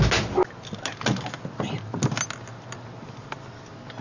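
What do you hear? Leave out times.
A camper's metal access hatch door being unlatched and lifted out of its frame: a few scattered light clicks and knocks.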